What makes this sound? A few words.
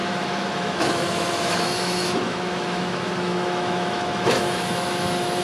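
garbage truck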